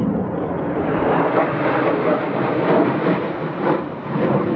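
F-16 fighter jet flying overhead: steady rushing jet engine noise that swells and dips a little, easing briefly near the end.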